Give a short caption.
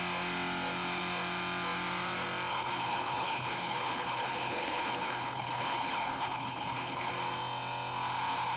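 Milling machine running steadily under load as it cuts a workpiece held on a rotary table: a constant motor hum with a cutting noise on top.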